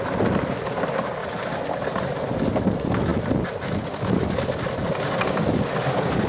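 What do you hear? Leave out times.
Golf cart tires rolling over a trail of dry fallen leaves and gravel: a loud, steady, dense crackling crunch.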